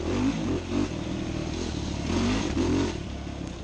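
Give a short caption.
Dirt bike engine revving up and down as it is ridden hard along a trail.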